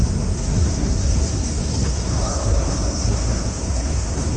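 Cicadas droning in a steady high-pitched chorus with a fine rapid pulse, over a low rumble of street noise.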